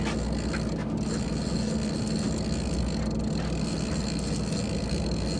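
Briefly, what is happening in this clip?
Steady drone of a fishing boat's engine at sea, with wind and water noise.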